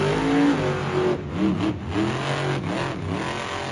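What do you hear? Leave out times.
Earth Shaker monster truck's supercharged V8 revving up and down as the driver works the throttle.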